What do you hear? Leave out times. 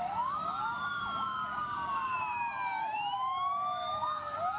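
Several fire engine sirens sounding at once: slow wails rising and falling in pitch, overlaid with a fast warbling yelp.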